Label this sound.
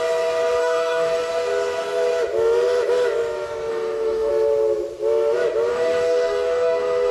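steam whistle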